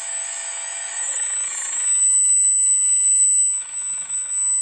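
Electric drive motors and gearboxes of an RC Bobcat skid-steer loader whining as the machine spins around on the spot, louder for a couple of seconds in the middle. A steady high-pitched whine runs underneath.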